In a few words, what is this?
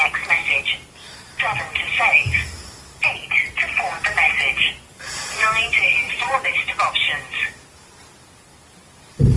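phone speaker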